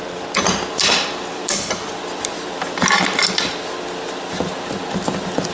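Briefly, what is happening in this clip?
Metal pipe clamps being set and tightened on a glued-up wooden board: scattered sharp clicks and knocks of the clamp jaws and handles on the steel pipes.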